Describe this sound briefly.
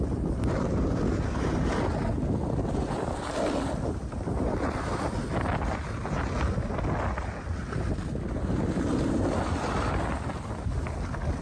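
Wind buffeting the microphone of a camera moving down a ski run.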